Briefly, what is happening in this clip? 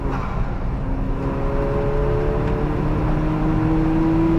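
Alfa Romeo 4C race car's turbocharged four-cylinder engine heard from inside the cockpit at racing speed, its pitch climbing through the revs and dropping sharply at each gear change, several times over.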